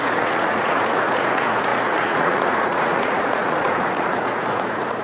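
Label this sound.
crowd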